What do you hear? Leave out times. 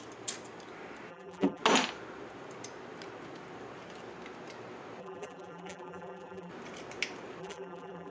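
Small metal C-clamps being unscrewed and taken off an epoxied knife handle: scattered light metallic clicks and clinks.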